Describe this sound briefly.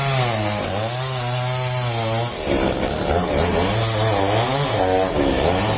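Two-stroke petrol chainsaw cutting into a large trembesi (rain tree) log.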